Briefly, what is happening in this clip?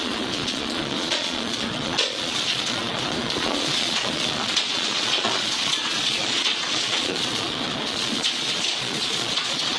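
Tornado wind driving heavy rain against a window.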